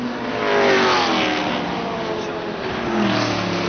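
Racing saloon car engines at full throttle as the cars go by, the engine note sliding steadily down in pitch over a couple of seconds. A second car's lower engine note comes in near the end.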